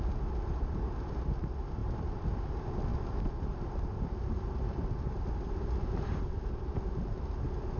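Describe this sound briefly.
Vehicle driving at highway speed on pavement: a steady drone of engine and tyre noise.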